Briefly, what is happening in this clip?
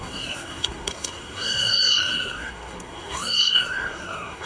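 Young kittens meowing loudly.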